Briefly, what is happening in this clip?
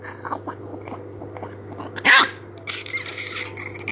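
Chihuahua barking in play while nipping at a hand.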